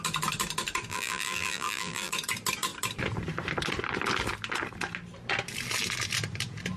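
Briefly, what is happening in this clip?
Chopsticks beating an egg in a glass measuring cup.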